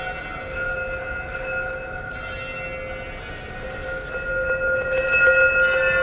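The art installation's soundscape of layered, sustained ringing tones: several steady pitches sound together like a chord, some fading in and out, and they grow louder about five and a half seconds in.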